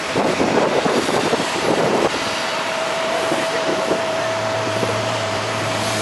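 Steady roar of jet aircraft engines with a thin whine. A louder rush of noise comes from about half a second to two seconds in, and a low hum joins about two thirds of the way through.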